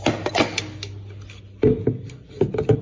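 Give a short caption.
Hard knocks and clicks of kitchen things being handled on a counter while a blender is got out.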